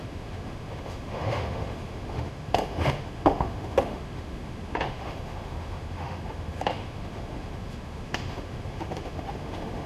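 Small metal snap parts clicking and a thick Molle webbing sheet rustling as a snap is pushed through a punched hole by hand: scattered light clicks, with a quick cluster of sharper ones about two and a half to three and a half seconds in.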